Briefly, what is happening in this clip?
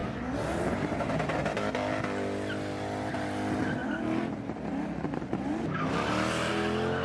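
Car engines revved hard over and over, their pitch climbing and falling, with tyres spinning and skidding as cars drift on snow.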